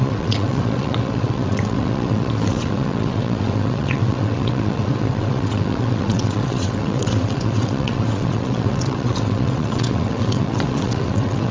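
A person chewing a mouthful of burger and fries: soft, scattered mouth clicks over a steady low hum.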